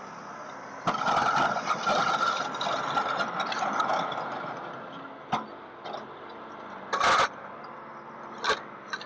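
A heavy vehicle's engine running. It revs up loudly about a second in, holds for a couple of seconds and then settles back to a steady run. Later come a couple of sharp knocks and a short loud burst of noise.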